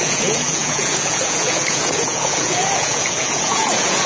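Steady rushing outdoor background noise, with a few faint short chirps partway through.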